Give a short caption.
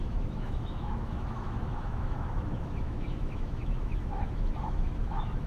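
Scattered short bird chirps and a few louder calls over a steady low rumble.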